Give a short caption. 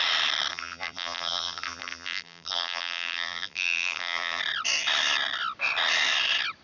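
Kingfisher nestlings begging with repeated harsh calls.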